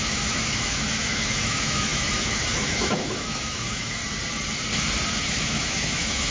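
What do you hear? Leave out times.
Steady noise of running sheet-metal workshop machinery, a continuous rumble with hiss, and no distinct strikes.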